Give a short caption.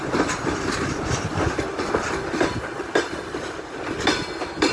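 Passenger coaches of a long-distance express train rolling past at a platform: a steady rolling rumble of steel wheels on rail, with repeated clicks as the wheels cross rail joints.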